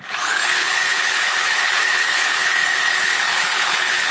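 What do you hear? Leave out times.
Bosch reciprocating saw with a pruning blade cutting through a log, its motor running loud and steady at full speed.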